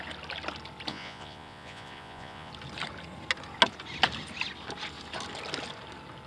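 Small waves lapping against plastic kayak hulls on open sea, with a scatter of sharp knocks and clicks, the two loudest close together about three and a half seconds in.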